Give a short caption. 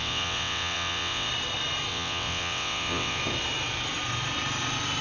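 Corded electric rotary polisher running steadily with a high-pitched whine as its pad buffs a car's painted door during paint correction.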